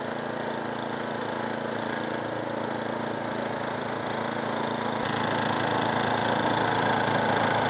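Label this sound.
snowplow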